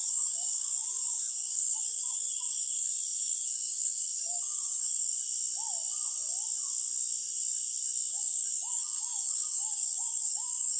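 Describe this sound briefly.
A steady, high-pitched insect chorus with a bird calling in three bursts of short, rising whistled notes.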